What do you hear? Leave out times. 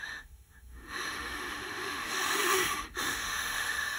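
A man breathing heavily, about four long breaths with short pauses between them, while he struggles with grief and holds back tears.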